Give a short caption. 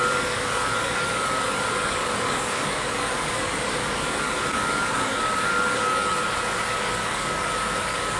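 Steady running noise of powder coating booth extraction fans.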